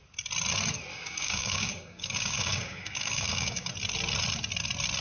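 A modified pulling tractor's engines cut off sharply from a loud run, then surge in short, uneven revs about once a second. A spectator takes this for the center motor not running quite right.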